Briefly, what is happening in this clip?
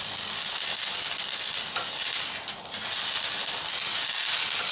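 A slab of tofu sizzling and crackling as it shallow-fries on a hot flat tawa.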